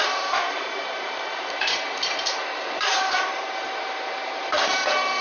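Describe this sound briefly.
Puffed rice cake machine running: a steady hum with several sharp, irregularly spaced clicks and knocks from the press and mold.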